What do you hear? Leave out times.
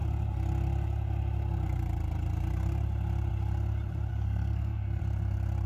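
John Deere 5045D tractor's three-cylinder diesel engine running steadily under load while pulling a rigid cultivator through stubble.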